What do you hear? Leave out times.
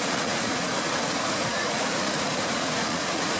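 Whitewater rapids of the Merced River rushing over and between granite boulders: a loud, steady rush of water.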